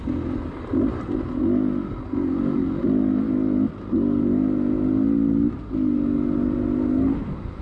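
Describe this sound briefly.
Enduro dirt bike engine on rocky singletrack.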